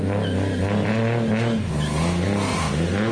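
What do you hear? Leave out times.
A car engine revs repeatedly in rising and falling pulls while the car tows a stuck pickup truck off wet grass on a strap.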